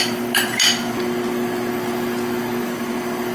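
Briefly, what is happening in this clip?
Wire whisk stirring thick kabocha squash batter in a glass bowl.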